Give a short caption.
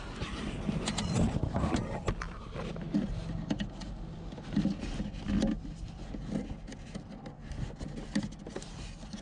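Plastic clicks and handling scrapes as hands work the latches and locking clips of the yellow wiring connectors on an airbag control module, unplugging them; sharp clicks come irregularly, a few of them louder.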